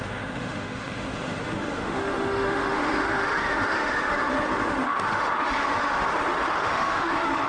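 A steady engine drone that grows louder about one and a half to two and a half seconds in and then holds.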